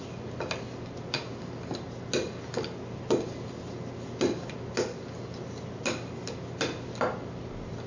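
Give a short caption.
Wooden rolling pin rolling out dough on a stone countertop.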